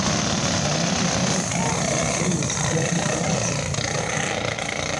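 Engines of a pack of small box stock dirt-track race cars running past together. The sound is loudest for about the first second and a half, then drops as they pull away.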